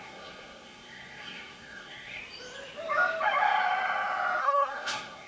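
A rooster crows once, about halfway through: a loud call of about two seconds that drops in pitch at the end, over small songbirds chirping and singing.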